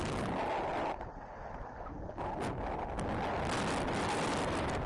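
Wind buffeting the microphone of a skier's action camera during a downhill run, loud and rushing. It eases for a moment about a second in, then picks up again.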